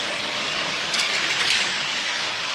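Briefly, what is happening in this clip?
Steady street traffic noise at a busy intersection: tyres and engines of passing cars as a continuous hiss, with a few brief clicks.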